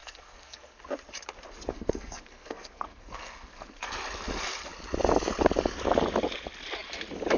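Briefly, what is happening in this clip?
Water splashing and sloshing against the side of a wooden fishing boat, with scattered knocks and taps on the boat.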